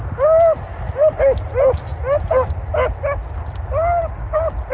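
A pack of rabbit hounds baying, several dogs giving short, arching yelps that overlap at about two or three a second, the sound of hounds running a rabbit's track.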